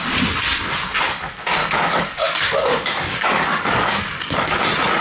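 Labrador puppies moving about a hard floor and nosing at plastic food bowls: scattered, irregular clicks, taps and knocks.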